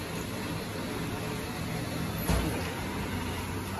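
A steady low mechanical hum, like an engine running nearby, with a single knock about two and a half seconds in.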